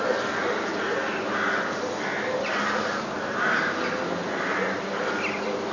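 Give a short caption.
Russian Orthodox church bells rung by hand from the belfry: the smaller bells are struck in a quick, uneven pattern over the lasting hum of the larger bells.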